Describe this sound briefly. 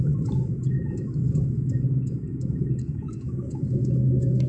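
Steady low rumble of a car's engine and tyres on the road, heard inside the moving car's cabin.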